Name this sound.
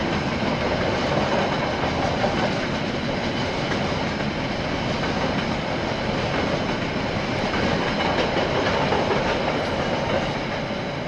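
freight train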